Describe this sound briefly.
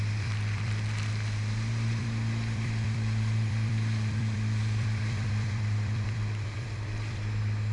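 Personal watercraft (jet ski) engine running at steady cruising revs over the rush of wind and water.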